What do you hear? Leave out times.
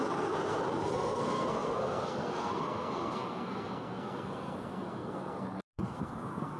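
Jet noise from a narrow-body airliner passing.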